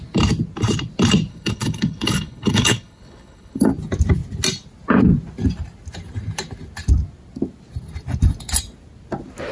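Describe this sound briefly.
Hand tools working on a Motorcraft 2150 carburetor's top cover: scraping and rubbing of metal parts with scattered knocks.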